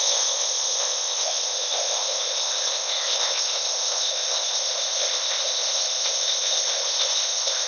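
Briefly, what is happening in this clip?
Steady high-pitched chorus of forest insects.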